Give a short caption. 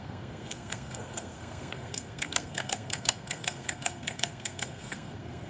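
Light, sharp plastic clicks from a Five Star cordless combo tool being handled and its sanding-disc attachment worked.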